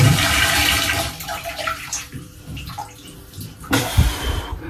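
A rush of water that starts suddenly, holds for about a second and then tails off, with a second, shorter rush about four seconds in.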